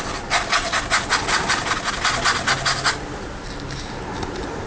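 A small paintbrush scrubbing brown acrylic paint onto a rough polystyrene foam sheet in quick, even strokes, about six or seven a second. The scratching stops about three seconds in.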